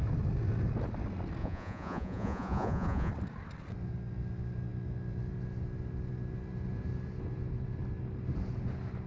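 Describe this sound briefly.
Honda Elite CH80 scooter's single-cylinder four-stroke engine running steadily while the scooter is ridden, with wind buffeting the microphone.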